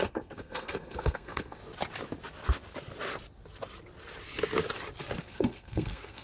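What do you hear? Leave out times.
A cardboard box being unsealed and opened: a tape seal torn off, with sharp knocks and scrapes of cardboard.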